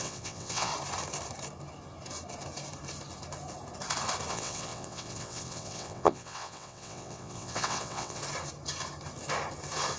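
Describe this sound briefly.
Dry lumps of cement-and-sand mix crushed and crumbled by hand, the gritty grains pouring through the fingers onto a dusty floor in repeated crunchy swells.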